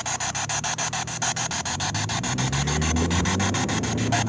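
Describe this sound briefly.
Rubbing and scraping handling noise from the camera held against clothing and hands.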